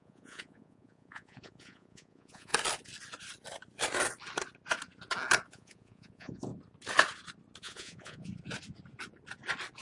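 A string of short, irregular rasping and tearing sounds from hand work with paper and tape, the strongest about two and a half, four, five and seven seconds in.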